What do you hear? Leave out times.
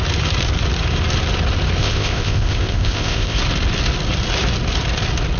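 Heavy rain pouring down in a steady hiss, with low rumbles coming and going underneath.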